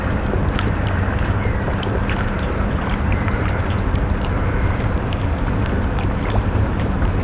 Berlin, Plänterwald, Spree - early winter afternoon
place revisited on an early winter afternoon.
(SD702, AT BP4025)